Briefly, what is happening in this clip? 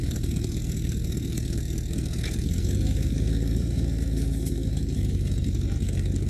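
A motor vehicle engine idling steadily.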